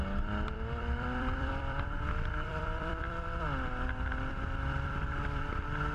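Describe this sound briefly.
BMW 335is's twin-turbo N54 inline-six on its stock exhaust, accelerating hard through the gears.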